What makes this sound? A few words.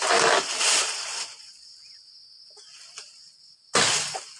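palm harvesting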